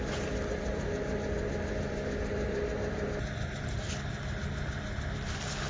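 An engine or motor running steadily with a low hum; a higher steady tone in it stops about three and a half seconds in.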